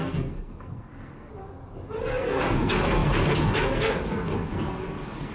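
Elevator doors sliding along their track on a hydraulic elevator, starting about two seconds in with a run of clicks and rattles.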